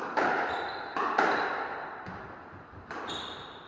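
Squash ball struck by rackets and smacking off the court walls and floor, sharp hits with echo in the enclosed court: two quick pairs of hits, then one more about three seconds in.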